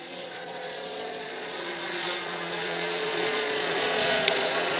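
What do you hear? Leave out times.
RC Ugly Stick model airplane's motor and propeller droning steadily in flight, growing louder as it comes closer overhead.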